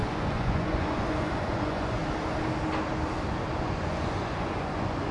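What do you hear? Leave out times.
Boeing 787-10's jet engines running at taxi power as the airliner rolls slowly onto the runway.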